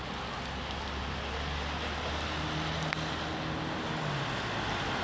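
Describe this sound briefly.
Steady rain hissing on wet paving and road, with the low hum of a bus engine running and traffic on the wet street.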